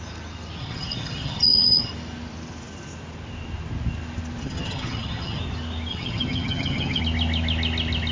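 Wild songbirds calling: a single sharp high chirp about one and a half seconds in, then a rapid trill of short falling notes, about six a second, for some three seconds near the end. Under them runs a steady low hum that grows louder.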